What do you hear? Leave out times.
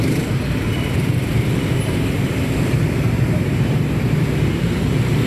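Dense traffic of motor scooters and cars passing close by: a steady, loud drone of many small engines.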